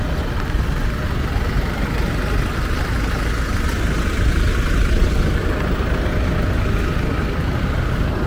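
Rainy city street ambience: a steady low rumble of vehicle traffic under an even hiss of rain.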